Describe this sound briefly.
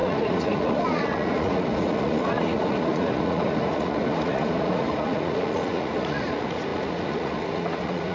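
Cabin noise inside a Boeing 737-800 taxiing, heard from a window seat over the wing: a steady rumble of its CFM56 engines and airframe, with passengers' voices in the cabin.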